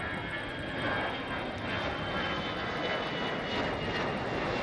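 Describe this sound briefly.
Airbus A320-214 airliner's CFM56-5B turbofan engines at takeoff climb power, a loud steady jet rush with a high whine that slowly drops in pitch as the aircraft passes and climbs away.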